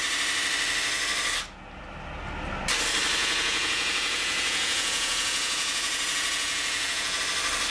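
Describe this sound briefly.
Large fine-grinding wheel of a knife-sharpening stand running with a steady hum.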